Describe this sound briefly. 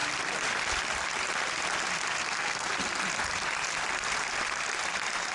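Audience applauding steadily: dense, even clapping that holds at the same level throughout.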